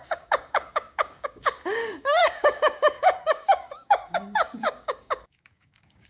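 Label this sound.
laughter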